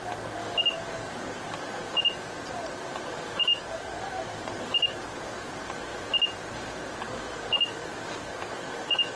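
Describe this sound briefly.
Samsung NX10 camera's autofocus-confirmation beep.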